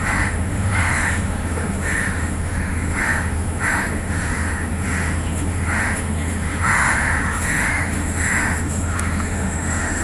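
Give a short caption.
Crows cawing over and over.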